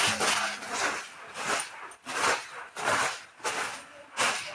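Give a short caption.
Soft broom brushing dust off a bed sheet.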